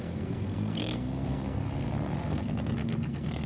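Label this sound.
motorcycle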